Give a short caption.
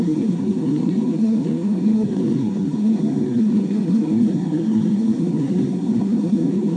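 Upright vacuum cleaner running at a steady pitch and level, a constant motor hum over rushing air noise. It is heard through the walls of a VOMO portable vocal booth, which muffle it somewhat.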